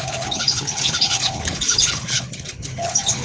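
A flock of zebra finches calling, with many short calls overlapping one another.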